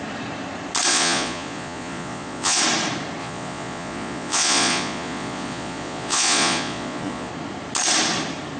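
Inokatsu M5 gas blowback airsoft rifle firing five single shots, about one and a half to two seconds apart, each a sharp crack with a short ringing tail. Each shot reads up to about 107 dB right next to the ear.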